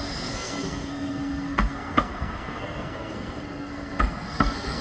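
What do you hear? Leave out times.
Bombardier Flexity 2 tram running in on the track: a steady electric motor hum, sharp clicks of the wheels over rail joints, and a faint high wheel squeal, over wind on the microphone.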